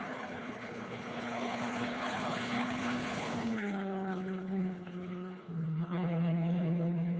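Peugeot 208 rally car passing at speed. Its engine note holds steady as it approaches, falls in pitch as the car goes by about three and a half seconds in, and breaks off briefly about five and a half seconds in before carrying on as the car pulls away.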